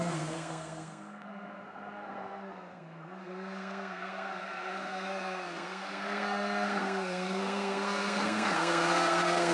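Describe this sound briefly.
Lada 2107 race car's engine revving hard, the pitch climbing and falling again and again through gear changes and lifts for the corners.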